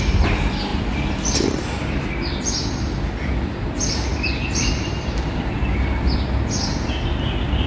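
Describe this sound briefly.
Small birds chirping repeatedly over a steady low background rumble.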